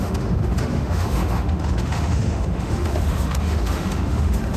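Wind buffeting the microphone with a steady low rumble, over small waves lapping and splashing at the water's edge.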